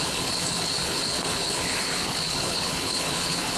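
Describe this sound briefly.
A steady, continuous high-pitched insect chorus.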